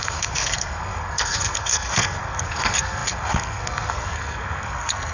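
Irregular sharp clicks and knocks of metal tongs poking and shifting burning pine cones in a shichirin clay charcoal grill, over a steady hiss. The two loudest knocks come near the middle.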